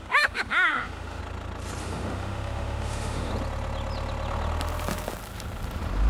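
Steady low engine rumble, like a tractor engine running, with two short high-pitched squeaky calls about half a second in.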